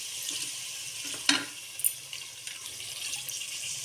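A glass of water poured from a steel tumbler into a pressure cooker of fried mutton masala, splashing steadily onto the meat. There is a single sharp knock about one and a half seconds in.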